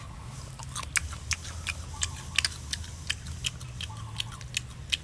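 Crisp, irregular crunches of roasted spiders being chewed, a few a second, over a low steady hum.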